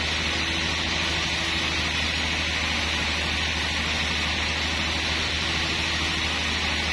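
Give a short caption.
Large band sawmill running steadily, a constant machine hum with a hiss above it and no change in load.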